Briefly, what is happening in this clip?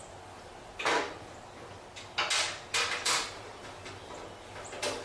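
Sheet-metal clunks, scrapes and rattles from an electric garage heater's housing as it is handled and shifted on its ceiling bracket.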